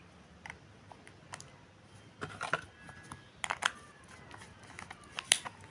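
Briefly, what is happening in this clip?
Scattered small plastic clicks and taps as a plastic e-liquid bottle and its dropper cap are handled and the cap is put back on.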